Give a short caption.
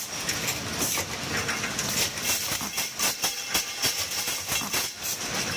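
Automatic metal broom-handle assembly machine running: a dense, irregular clatter of metal tubes and mechanism knocks over a steady high hiss.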